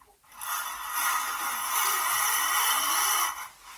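A fabric curtain being drawn open, scraping along its rail for about three seconds.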